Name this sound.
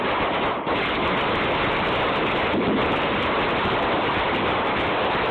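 firecrackers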